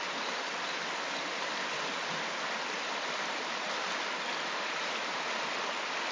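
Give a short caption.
Water lapping and splashing around a canoe on a river, with scattered light knocks and some low rumble.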